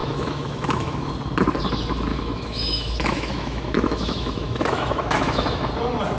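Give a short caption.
Hand pelota ball being struck by a bare hand and smacking off the fronton's wall and floor.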